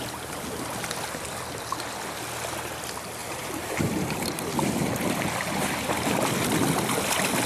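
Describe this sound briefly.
Water rushing and splashing along a sailboat's bow as it sails, with wind buffeting the microphone.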